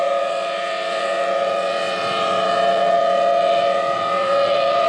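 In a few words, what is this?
tornado siren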